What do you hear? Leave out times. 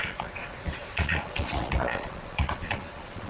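Typing on a computer keyboard: an irregular run of keystrokes, with a few sharper, louder key presses.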